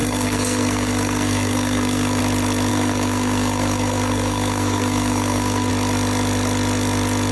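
Nescafé Dolce Gusto Mini Me coffee machine's pump buzzing steadily as it brews, pushing coffee out through the pod into the cup.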